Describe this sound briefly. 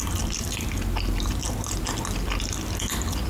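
Close-miked chewing of soft sweets: many irregular wet clicks and mouth smacks, over a low steady hum.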